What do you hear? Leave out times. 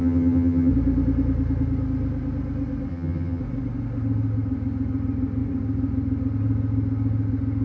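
A 2003 Chevy Monte Carlo SS's 3800 Series II V6 is idling through Flowmaster 40 series mufflers with a resonator, heard at the quad exhaust tips.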